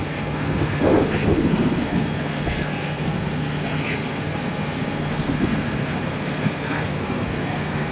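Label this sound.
engine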